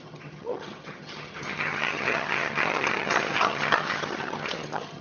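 Audience applauding, swelling about one and a half seconds in and fading out near the end.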